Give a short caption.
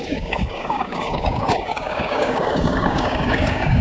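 Mountain bike riding on a dirt trail: wind buffeting the microphone and tyres rolling over the ground, rising and falling.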